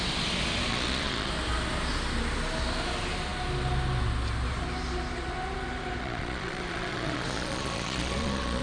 南迴公路19號, Xinxianglan, Taimali Township - Beside the road
Beside the road, Traffic sound, Bird cry, Karaoke